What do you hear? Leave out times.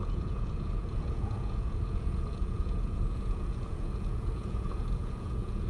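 Steady rumble of a moving bicycle ride: tyre and wind noise.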